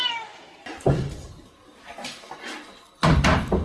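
A meow falling in pitch fades out in the first half-second. Then come wooden knocks and thumps: one about a second in, and a louder cluster near the end as the wooden grain dispenser is set against the wall and hung.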